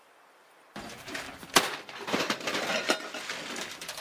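Clattering and knocking begin about a second in, with one sharp crack, the loudest sound, a little under two seconds in, followed by a few lighter knocks.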